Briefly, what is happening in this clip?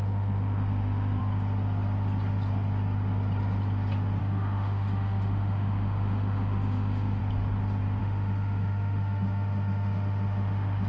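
Steady electric hum of a submersible aquarium filter pump running.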